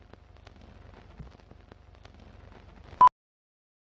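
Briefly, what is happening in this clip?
Film-countdown-leader logo sting.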